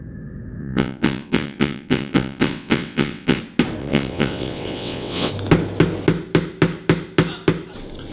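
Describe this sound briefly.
Hammer driving nails into a wooden board.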